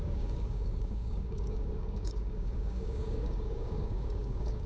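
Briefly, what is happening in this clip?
Wind buffeting a bike-mounted GoPro microphone at racing speed: a loud, steady rumble.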